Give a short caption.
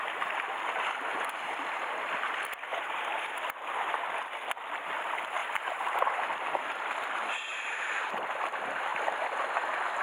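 Steady rush of sea waves washing over the rocky shore, with a few short sharp snips of spine-cutting scissors.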